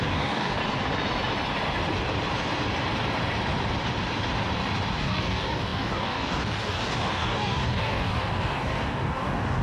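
Freight train cars rolling past on steel wheels, a steady rumble with the clickety-clack of wheels over the rail joints. The sound thins out near the end as the last car goes by.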